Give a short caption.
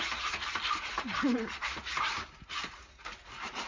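A cat digging and scratching in a plastic litter box of pellet litter.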